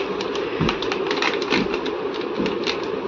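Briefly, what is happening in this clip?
A plastic packet of gram flour crinkling and crackling in the hand as flour is shaken out of it into a steel bowl: a run of small, irregular ticks and crackles over a steady low hum.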